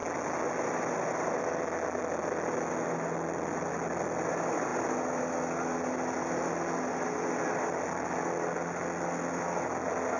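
Super Decathlon's four-cylinder Lycoming engine and propeller running steadily under power, with wind rush, heard from inside the cockpit. The engine note shifts slightly during an aerobatic manoeuvre.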